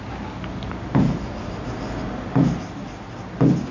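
Pen writing on an interactive display board, with a few dull knocks of the pen against the screen, three in all.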